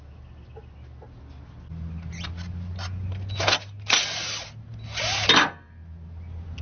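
Cordless impact wrench on a bolt: its motor runs, then it hammers in two loud bursts about half a second each, roughly a second apart.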